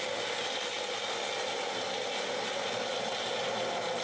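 Single-serve blender running steadily, blending bananas, oats, water and protein powder into a thick shake.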